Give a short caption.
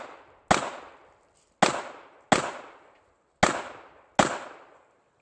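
Handgun shots fired at an IDPA stage: seven sharp shots.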